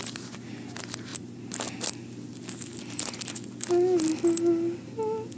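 Fingers pinching and handling soft modelling clay, with small crinkling and clicking handling noises and one sharp tap about two seconds in. Near the end, a person's voice hums a few short notes.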